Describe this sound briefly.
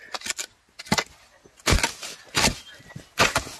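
Digging hoe chopping into and scraping through loose soil, with the loosened dirt scattering: a string of short, sharp strikes at irregular spacing.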